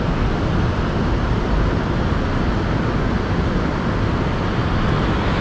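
Steady rushing of fast-flowing river water, a constant even hiss with a deep low rumble.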